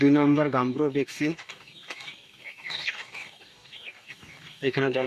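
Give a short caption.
A flock of broiler chickens calling continuously, many short, high-pitched cheeps and clucks overlapping.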